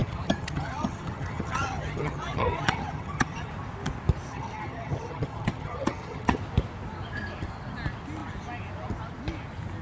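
Distant voices of players and spectators calling out around a youth baseball field, with irregular sharp clicks and knocks scattered throughout.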